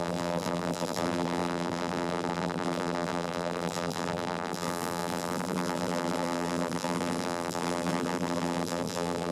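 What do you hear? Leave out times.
Interior ride noise of a Heuliez GX417 articulated city bus under way: a steady engine and drivetrain rumble with a hum whose pitch rises and falls as the bus speeds up and slows. Frequent light clicks and rattles from the bus body and fittings run through it.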